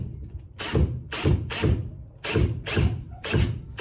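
Cordless drill/driver driving a screw into wood in short, repeated trigger bursts, about two a second.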